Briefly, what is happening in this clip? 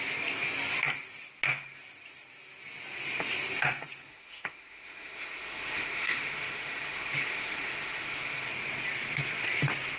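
Rolling pin knocking and clacking against a round wooden board as thin dough is rolled out.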